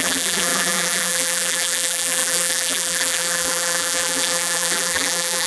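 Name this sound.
vacuum cleaner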